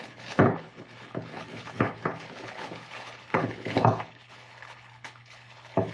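Plastic bag crinkling in irregular bursts as it is opened and rummaged through, with small steel lathe accessories (live center, spur drive) clinking against each other.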